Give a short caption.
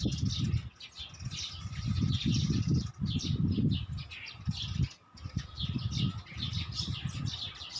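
Many small birds chirping and twittering at once in the trees, a dense, continuous high chatter. Low rumbles come and go several times underneath.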